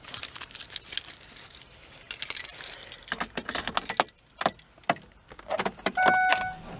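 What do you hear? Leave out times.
Car keys jangling and clicking as they are handled at the ignition.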